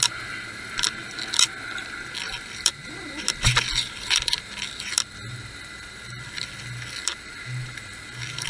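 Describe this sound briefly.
Underwater sound recorded near the sandy bottom.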